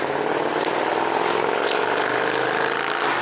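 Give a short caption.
An engine running steadily, its pitch creeping slightly upward.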